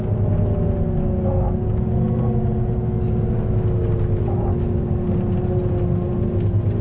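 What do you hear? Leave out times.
Volvo B9TL double-decker bus's engine cooling fan whining over the drone of its six-cylinder diesel as the bus drives, heard inside the upper deck: a hoover-like whine made of several steady tones.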